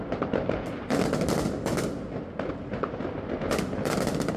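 Many fireworks going off at once: a dense run of sharp bangs over constant crackling, with a loud bang about a second in.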